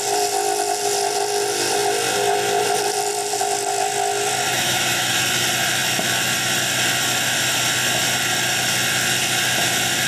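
Wood lathe running steadily with a dart barrel spinning while sandpaper is held against it: a constant hiss with a faint whine that stops about halfway, when the sandpaper comes off and the lathe runs on alone.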